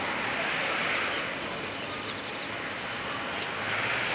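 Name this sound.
road traffic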